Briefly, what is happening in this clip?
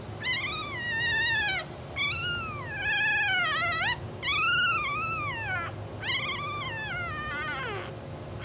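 Newborn English bulldog puppies, about two hours old, squealing.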